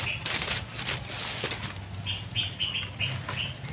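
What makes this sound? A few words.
monitor lizard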